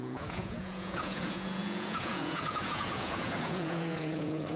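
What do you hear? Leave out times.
Hillclimb race car engines running hard.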